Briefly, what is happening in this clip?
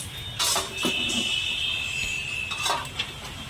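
Scattered clinks and knocks of metal serving utensils at a street biryani stall, over a steady low hum of street traffic.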